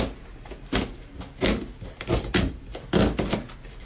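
Craft knife (X-Acto blade) slicing through stretched canvas along the edge of a wooden stretcher frame: about six short, scratchy cuts at irregular intervals.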